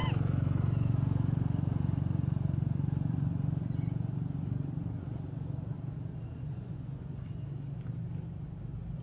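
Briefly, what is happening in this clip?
A motor vehicle passing.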